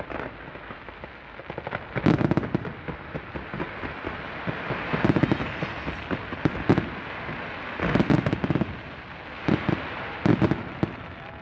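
Fireworks display: clusters of sharp bangs every second or two, about seven in all, over a continuous crackling hiss of bursting sparks.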